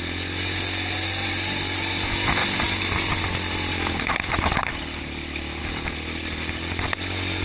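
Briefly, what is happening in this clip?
ATV engine being ridden, its pitch rising and falling as the throttle is opened and closed.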